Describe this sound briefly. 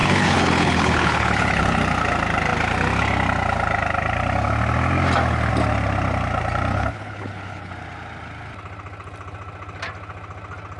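Swaraj 834 tractor's three-cylinder diesel engine running hard under load, straining to pull a disc harrow with its rear wheels dug into soft soil.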